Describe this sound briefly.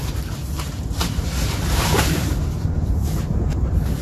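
Thin foam packing sheet rustling and crinkling as it is handled and pulled back from a monitor, with scattered short crackles.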